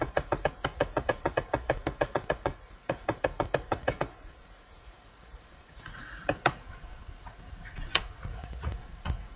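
A quick run of computer clicks, about seven a second at first, thinning out and ending in a few single clicks, as a copied line of text is pasted over and over.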